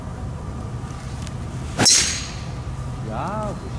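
A driver striking a golf ball off the tee about two seconds in: one sharp crack with a short ringing tail. A brief vocal exclamation follows near the end.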